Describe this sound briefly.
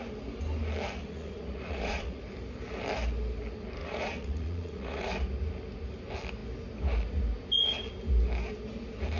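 A person chewing a mouthful of dry Maizena cornstarch.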